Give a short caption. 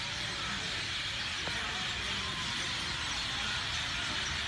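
Steady outdoor background noise: a low rumble with faint, indistinct sounds and a few light clicks over it.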